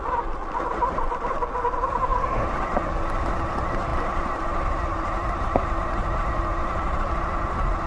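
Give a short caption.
Electric motorbike's motor whining as it pulls up a dirt trail.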